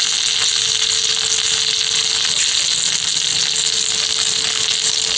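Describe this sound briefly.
Italian sausages with peppers sizzling in a USGI mess kit pan over a wood-burning camp stove: a dense, steady sizzle with a faint steady tone underneath.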